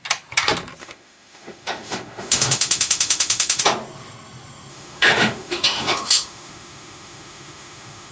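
A gas stove burner's igniter ticking rapidly, about ten clicks a second for a second and a half, until the burner lights and settles into a faint steady hiss. A few sharp metal clanks follow as a cast iron pan is picked up with locking pliers.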